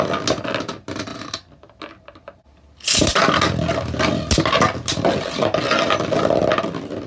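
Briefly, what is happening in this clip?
Beyblade Burst spinning tops whirring and scraping on a plastic stadium floor, with sharp clacks as they strike each other.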